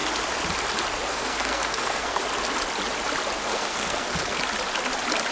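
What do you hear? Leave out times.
Mountain stream running: a steady rush of water with no break.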